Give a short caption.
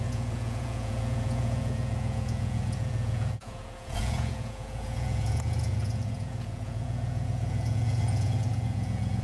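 Engine of a heavily modified Toyota FJ40 rock crawler on big tyres, revving up and down as it crawls over boulders and ledges.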